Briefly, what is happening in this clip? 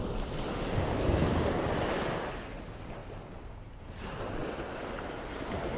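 Small Gulf of Mexico waves washing up on a sandy beach.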